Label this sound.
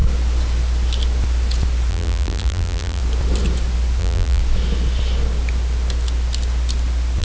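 keyboard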